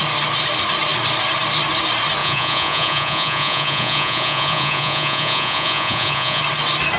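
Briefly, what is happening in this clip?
Sunnen rod hone's spinning mandrel honing the big-end bore of a 283 Chevy connecting rod as the rod is worked back and forth.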